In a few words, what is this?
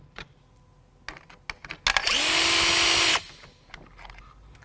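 cordless drill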